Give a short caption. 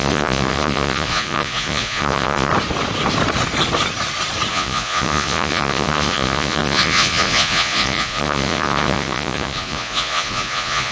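Passenger train coach running at speed along the track: a steady rumble and rattle of wheels on rails, heard at an open coach door. A faint high whine comes and goes.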